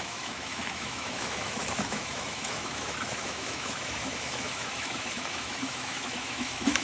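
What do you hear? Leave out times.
Water spraying from a hose nozzle onto wet sand on a mesh screen and draining through into a funnel: a steady rushing hiss.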